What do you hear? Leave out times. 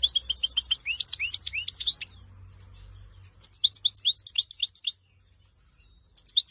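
Goldfinch × canary hybrid (a goldfinch mule) singing.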